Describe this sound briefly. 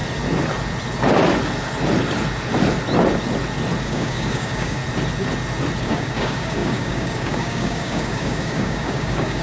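Recruits performing a silent rifle drill.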